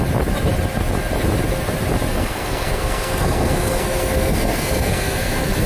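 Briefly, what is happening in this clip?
Wind rushing and buffeting through an open rear car window while the car drives, a steady heavy rumble of wind on the microphone.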